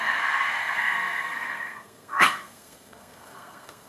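A man's long breathy sound of about two seconds, then one short, sharp breath through the nose about two and a half seconds in.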